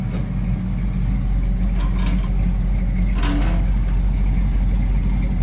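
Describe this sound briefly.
Cammed 6.0-litre LS V8 in a swapped Chevy Colorado idling through an aftermarket exhaust with turn-down tips.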